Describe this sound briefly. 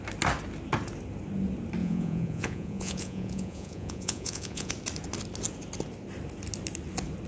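Fingers handling and picking at thin plastic sticker sheets and their clear sleeves.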